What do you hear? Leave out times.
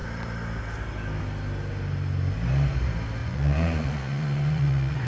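Freshly rebuilt Ford Ka 1.6 Rocam four-cylinder engine idling steadily, heard from inside the cabin.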